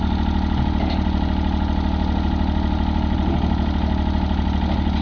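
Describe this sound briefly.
Massey Ferguson 135 tractor engine running steadily as the tractor is driven with its front loader.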